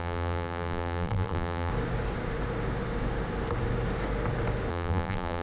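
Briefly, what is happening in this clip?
A few scattered sharp computer mouse clicks over a steady electrical hum and hiss.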